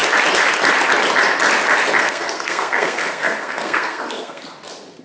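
A small audience applauding, many hands clapping at once; the clapping thins and fades toward the end and cuts off suddenly.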